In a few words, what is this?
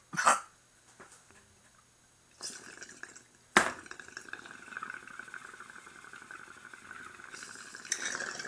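cough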